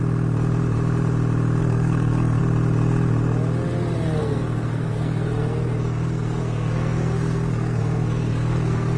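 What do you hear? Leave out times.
Snowmobile engine running at a steady speed.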